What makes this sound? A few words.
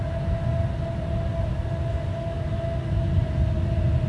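diesel locomotive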